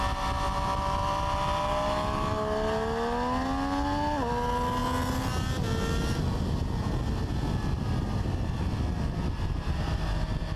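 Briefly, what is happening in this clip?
Onboard sound of a Triumph Street Triple 765 RS's three-cylinder engine at track speed.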